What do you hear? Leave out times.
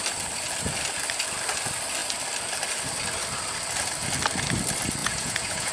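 Bicycle rolling along an asphalt path: steady tyre and drivetrain noise with a constant high hiss and scattered small clicks and rattles, plus low gusts of wind on the microphone.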